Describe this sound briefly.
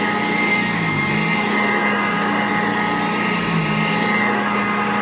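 Sanitaire SC887 commercial upright vacuum cleaner running steadily on carpet with a motor whine.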